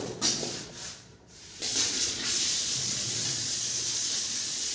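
Water pouring from a wall-mounted chrome bathroom tap and splashing onto the floor as a steady hiss, starting about one and a half seconds in after a few short knocks.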